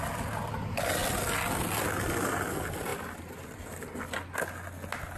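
Car engine running steadily under way, with road and wind noise swelling and easing, and a few sharp clicks near the end.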